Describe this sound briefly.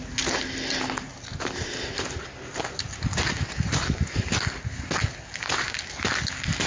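Footsteps crunching on a trail of dry fallen leaves at a steady walking pace, a quick run of short crackling steps.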